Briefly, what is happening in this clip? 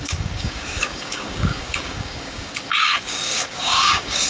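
A person eating grilled fish with the fingers, heard close up.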